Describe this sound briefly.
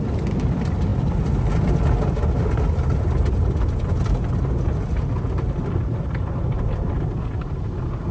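Automatic car wash heard from inside the car cabin: rotating brushes and cloth strips scrubbing over the body and water spraying on the glass, a steady loud rumble with hiss.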